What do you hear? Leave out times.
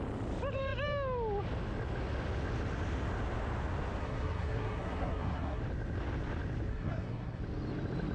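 Paramotor engine and propeller running steadily.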